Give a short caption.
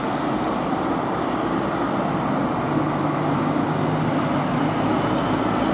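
Road traffic rumble around the microphone. A louder vehicle early on has an engine note that rises as it accelerates.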